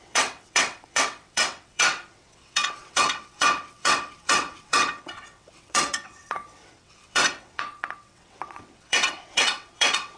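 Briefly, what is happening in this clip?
Hand hammer striking the red-hot corner of a square bar on an anvil, upsetting a square corner.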